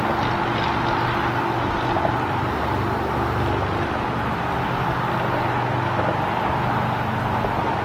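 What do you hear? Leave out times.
A Freightliner Cascadia tractor-trailer passing on a highway: its diesel engine runs with a steady low hum over tyre and road noise.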